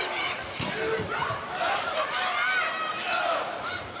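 Arena crowd noise during a volleyball rally, with short squeaks and calls over the crowd and one sharp hit of the ball just under a second in.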